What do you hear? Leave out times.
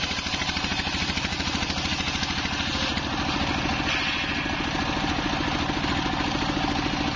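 Homemade circular saw driven by a stationary single-cylinder diesel engine running steadily, its blade ripping lengthwise through teak planks to cut them into beams. The engine's steady running sits under the hissing rasp of the blade in the wood.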